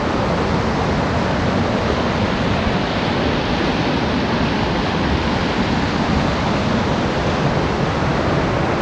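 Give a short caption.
A waterfall: water pouring steadily down rocks in a loud, even rush.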